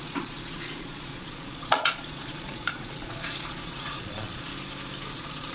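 Tap water running steadily into a plastic basin in a sink, with a few small knocks and clicks from handling, the loudest about one and a half seconds in.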